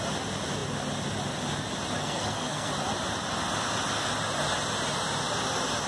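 Steady rush of the waterfalls pouring down the walls of a 9/11 Memorial reflecting pool.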